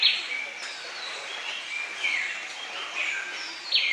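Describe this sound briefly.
Tailorbird singing.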